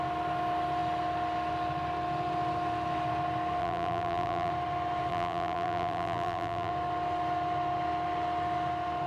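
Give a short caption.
Claas Jaguar 970 self-propelled forage harvester chopping sorghum: a steady loud machine drone with a high whine held on one pitch, growing slightly louder as the harvester and its trailer tractor come closer.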